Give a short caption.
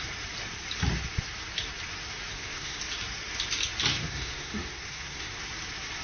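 Chicken mince sizzling steadily in hot oil in a frying pan.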